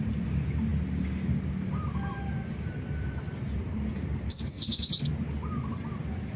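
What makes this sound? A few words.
songbird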